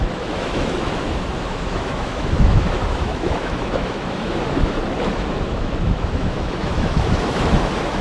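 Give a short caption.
Baltic Sea waves washing against the shore.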